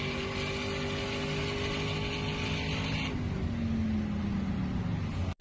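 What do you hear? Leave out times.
Cammed V8 pickup engine accelerating hard.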